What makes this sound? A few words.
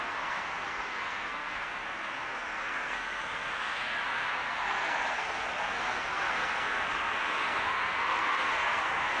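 jet airliner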